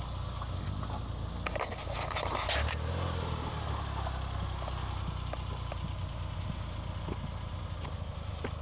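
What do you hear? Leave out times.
Suzuki Jimny 4x4 engine running at low revs as it crawls over rocks and dirt.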